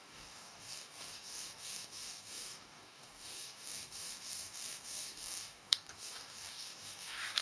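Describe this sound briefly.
Small paint roller rolled back and forth over a plastic wall stencil: a rasping rub in runs of quick strokes, with short pauses between runs.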